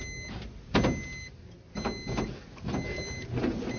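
Aerial cable car cabin at the ropeway station: a warning beeper sounds about once a second over a low rumble, with loud clanks and knocks from the cabin and its running gear, the sharpest about a second in.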